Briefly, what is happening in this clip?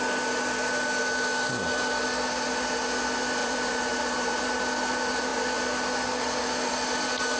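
Techspan Rion hot air plastic-welding tool running steadily, its blower giving an even rushing noise with a steady high whine. It is heating its mirror plate for butt welding.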